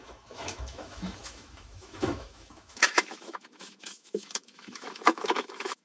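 Light rustling and handling noise from a tinsel garland being worked onto a felt Christmas tree, with scattered soft clicks.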